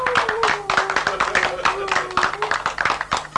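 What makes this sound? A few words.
applause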